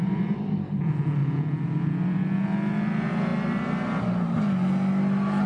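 Subaru BRZ's flat-four engine, with unequal-length headers, a 3-inch front pipe and catback, accelerating hard toward and past, its exhaust note climbing steadily in pitch after a brief dip about half a second in. Near the end the car passes close and the note drops suddenly in pitch and level as it goes by.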